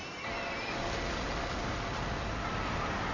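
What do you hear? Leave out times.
Film sound of a ship in heavy seas: a dense roar of rushing water and surf that builds in loudness.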